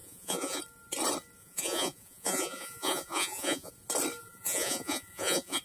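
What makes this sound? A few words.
wok stirring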